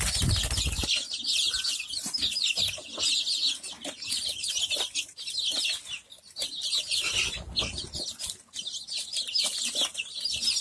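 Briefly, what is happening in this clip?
Young desi chickens pecking grain from a plastic feeder tray: a dense patter of quick, light taps, with soft clucks and a few brief low bumps of the birds moving about.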